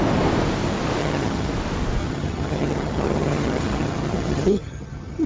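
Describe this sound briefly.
Atlantic Ocean surf breaking and washing up the shore.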